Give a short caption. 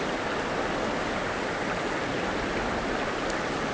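Steady rush of flowing river water, an even hiss that holds level throughout with no distinct events.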